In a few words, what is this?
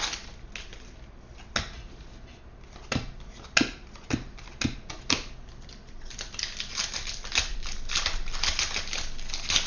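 card pack wrapper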